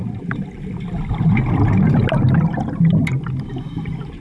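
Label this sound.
diver bubbles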